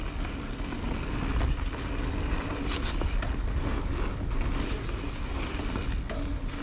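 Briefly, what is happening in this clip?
A 2021 Santa Cruz 5010 mountain bike riding a dirt singletrack trail: steady tyre roll and heavy wind rumble on the mounted microphone, with scattered sharp clicks and knocks of bike rattle and trail impacts.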